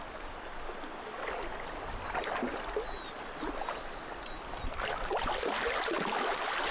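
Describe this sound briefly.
River water running, broken by several bursts of splashing from a hooked trout thrashing at the surface.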